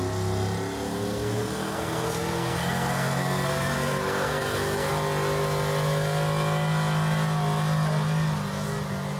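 Pickup truck engine running hard under heavy load as it drags a weight-transfer pulling sled, its pitch climbing slowly as it goes down the track, then dropping off near the end as the pull dies.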